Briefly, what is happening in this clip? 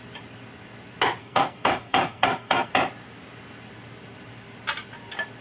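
White-headed mallet tapping aluminium square-tube uprights into the frame's connectors.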